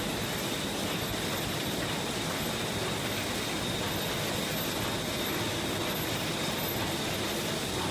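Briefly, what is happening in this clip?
DingShung FoliuMaster FM-1050 film laminating machine running in production: a steady mechanical rumble and clatter of rollers and drives, with a thin high whine held over it.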